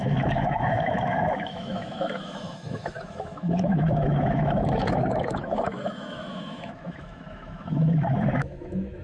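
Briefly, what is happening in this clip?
A scuba diver breathing through a regulator.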